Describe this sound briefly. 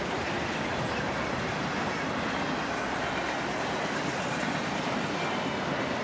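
Santa Fe freight train's diesel locomotives approaching and passing close by.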